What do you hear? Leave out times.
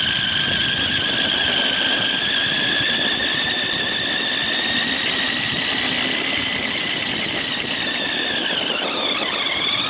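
Electric motor and gear drive of a 1/10 RC monster truck whining as it drives.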